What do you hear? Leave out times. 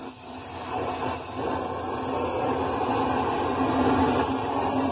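Brazing torch flame hissing steadily while copper refrigerant pipe is brazed at a replacement compressor.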